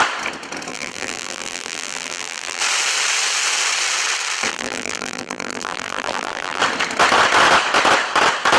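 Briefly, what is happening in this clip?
A Miracle Fireworks 'Touch the Sky' 239-shot consumer fireworks cake firing.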